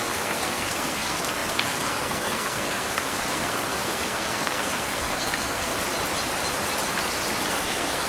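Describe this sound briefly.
Steady, even hiss with faint scattered ticks, like rain falling.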